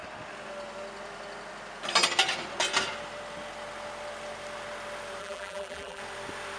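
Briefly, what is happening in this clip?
2012 Cat M315D wheeled excavator's diesel engine and hydraulics running with a steady whine that shifts slightly in pitch as the boom and arm move and the upper structure swings.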